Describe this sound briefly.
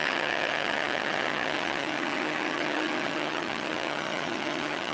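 Boeing 777-300ER's twin GE90 turbofan engines running at low taxi thrust as the jet lines up on the runway: a steady, unchanging jet noise.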